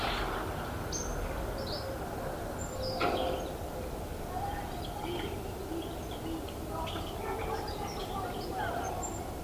Различные интершумы
Звук: Zoom H2n